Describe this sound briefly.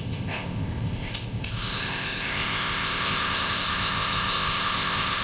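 Electric hair clipper switching on and running with a steady buzz as it trims the short hair at the side of the head.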